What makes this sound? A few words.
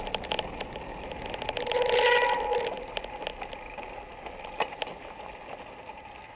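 bicycle hub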